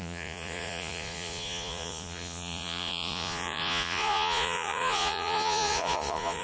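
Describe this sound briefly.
Small two-stroke nitro engine of an RC short course truck buzzing at high revs.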